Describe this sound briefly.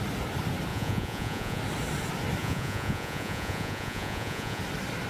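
Steady rush of sea surf mixed with wind buffeting the microphone, with no clear tones or breaks.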